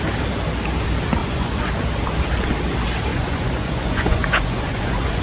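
Insects in the grass droning steadily at one high pitch, faint, over a low rumble, with a couple of faint clicks.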